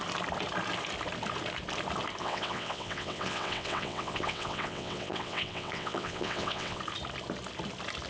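Thick chicken stew sauce simmering in a pot, bubbling with many small pops, while a wooden spoon stirs through it.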